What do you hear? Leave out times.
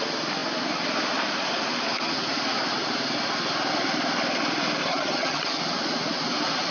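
Steady outdoor background noise, a hiss with a low rumble like distant traffic or an aircraft.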